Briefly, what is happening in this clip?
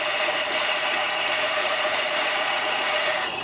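A 4x36 belt sander running with a turning skew chisel held to the belt, the steel grinding on the abrasive with a steady whine and hiss as the bevel is reground to a convex edge.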